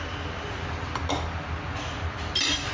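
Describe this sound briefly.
Wooden chopsticks knocking and clinking against glass and cookware.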